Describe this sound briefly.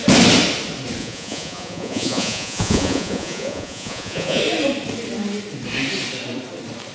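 Low talking broken by several thuds and slaps on judo tatami, as a judoka is swept to the mat and breaks her fall.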